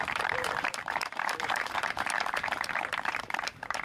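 A small group clapping hands in applause, dense at first and thinning out near the end.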